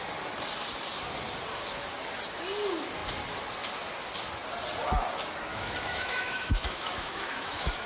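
Steady background hiss of a shopping mall, with a few soft low thumps in the second half as plastic hula hoops drop to the carpeted floor.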